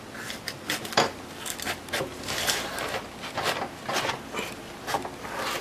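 A long kitchen knife sawing through the thick, knobbly rind of a whole raw jackfruit: a run of short, irregular scraping strokes.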